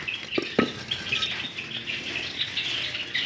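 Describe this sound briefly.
Java sparrows chirping and calling, a steady run of short high chirps and call notes, with a few light knocks from a nest box being handled.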